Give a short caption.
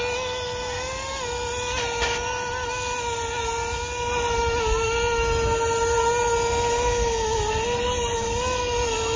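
Aerobat HC702 mini quadcopter's tiny motors and propellers whining steadily in flight, the pitch wavering slightly as the throttle shifts.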